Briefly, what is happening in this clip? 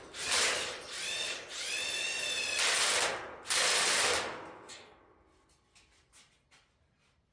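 Cordless drill running in several bursts against a steel rack, its motor pitch rising during one run, with a few light knocks before it starts.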